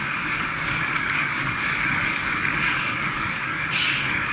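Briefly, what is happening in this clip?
Steady rush of wind over the microphone of a bike-mounted camera on a road bike at about 26 mph, mixed with tyre noise on tarmac.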